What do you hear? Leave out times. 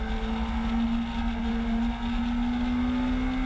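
Kawasaki Z750's inline-four engine running under way.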